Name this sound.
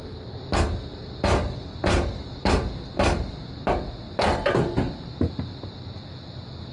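hammer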